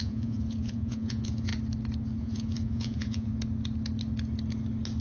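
Freshly oiled Atlas BT10 bipod leg being worked by hand: light, irregular metallic clicks and ticks from the leg mechanism, over a steady low hum.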